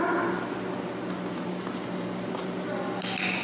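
A short voice sound about a third of half a second in, then two sharp clicks in quick succession a little over two and a half seconds in, over a steady low hum.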